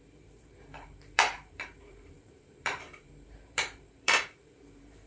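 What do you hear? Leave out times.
A spoon clinking against a plate during a meal: about seven sharp, separate clicks at uneven intervals.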